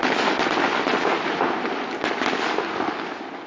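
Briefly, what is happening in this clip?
Aerial fireworks bursting in rapid succession.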